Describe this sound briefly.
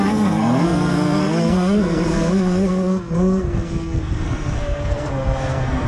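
2014 TM 125 MX two-stroke motocross bike's engine being ridden hard, revving up through each gear and dropping back at shifts and corners, over and over. Heard from the rider's helmet, with a steady rushing noise under the engine.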